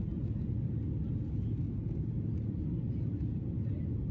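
Steady low rumble inside a Boeing 737 airliner's cabin: jet engines and airflow heard from a window seat over the wing, with the flaps extended at low altitude.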